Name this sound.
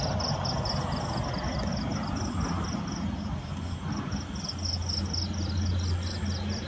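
cricket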